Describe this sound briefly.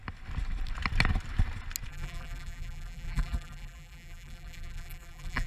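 Mountain bike descending a rough dirt trail: tyres rumbling over the ground, with frequent irregular clatters and knocks from the bike over bumps and stones.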